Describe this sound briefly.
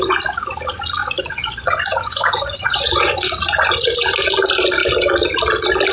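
Water pouring from a small sheet-waterfall spout into a koi pond, splashing continuously.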